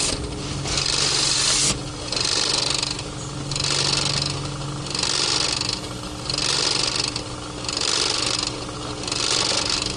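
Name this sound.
wiping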